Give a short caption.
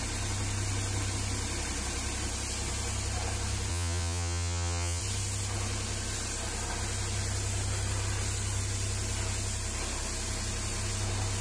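High-pressure water jet hissing steadily as it blasts the tyres and underbody of a large mining dump truck, over a steady engine drone.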